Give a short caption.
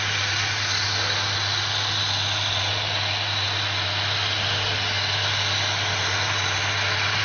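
Tractor engines working under load across a field, a steady distant drone over a constant low hum.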